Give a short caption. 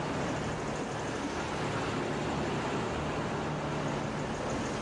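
V/Line VLocity diesel railcar running into the platform and passing close, its underfloor diesel engines giving a loud, steady low drone over wheel and rail noise.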